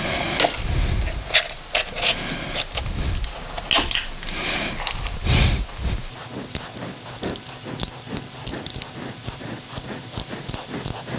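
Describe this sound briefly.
Handling noises as a shrink-wrapped battery pack and its wires are worked into a plastic battery case: rustling, light knocks and clicks.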